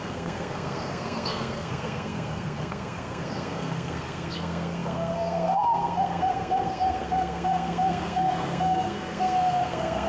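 Bangkok-type perkutut (zebra dove) cooing, starting about halfway in: a rising opening note, then a fast run of about ten short, evenly repeated coos on one pitch, ending on a slightly lower drawn-out note. A steady low hum lies underneath.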